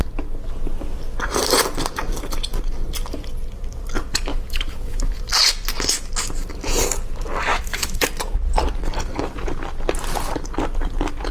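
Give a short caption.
Close-miked eating of whole shrimp in spicy sauce: crunching and chewing, with many small sharp wet clicks and crackles as the shrimp are picked from the sauce and bitten.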